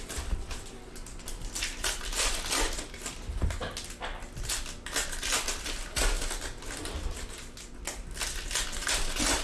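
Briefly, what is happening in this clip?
Panini Contenders football card packs being torn open and their wrappers crinkled.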